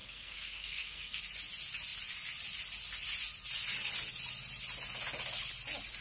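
Water from a hose spraying onto pigs and the pen floor, a steady gush, with a low steady hum underneath.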